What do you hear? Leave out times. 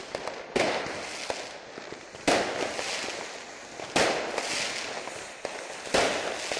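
New Year's Eve fireworks going off at close range: a string of bangs and crackling.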